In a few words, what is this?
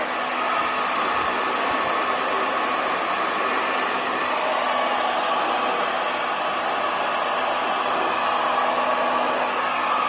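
heat gun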